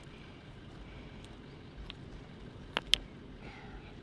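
River stones clacking against each other as they are handled: a faint click about two seconds in, then two sharp clacks in quick succession about three seconds in, over a steady low background rumble.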